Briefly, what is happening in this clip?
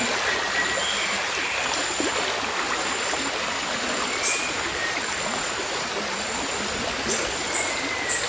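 Forest stream running steadily, with a continuous high-pitched insect tone and scattered short, high chirps.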